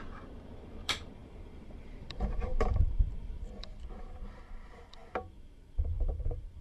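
Sharp clicks from a D.E.M.C. five-speed rotary ceiling-fan control being turned, the loudest about half a second in. Patches of low rumbling air from the Commander Angel ceiling fan's turning blades buffet the microphone.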